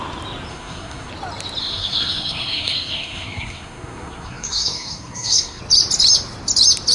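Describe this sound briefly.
Songbirds chirping in the background.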